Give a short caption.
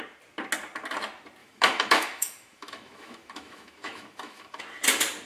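Irregular metallic clicks and clinks of small hand tools, a hex key and spanner on a cap head screw and nuts, as a self-tapping brass threaded insert is wound into a 3D-printed plastic boss and the screw is backed out.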